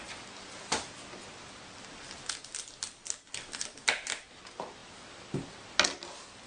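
Broccoli being handled and cut into florets on a plastic cutting board: a knock about half a second in, a quick run of crisp crackling snaps in the middle, then a few more knocks near the end.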